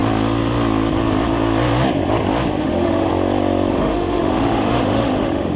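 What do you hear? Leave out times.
Enduro dirt bike engine running under load as it pulls up a steep, rough dirt climb, heard from the rider's own bike. The engine note steps up and down in pitch several times as the throttle is worked.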